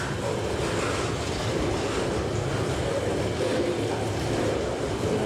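A KiwiRail freight train rolling past, its wagons' wheels running steadily on the rails.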